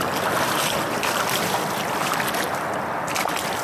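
Creek water rushing steadily past concrete current-breakers, with scattered small clicks and one sharper knock about three and a half seconds in.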